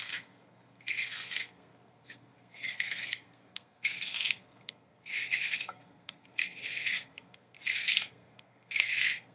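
A cucumber being twisted through a handheld spiral slicer's stainless steel blade, giving a crisp scraping cut with each turn: about eight strokes a little over a second apart.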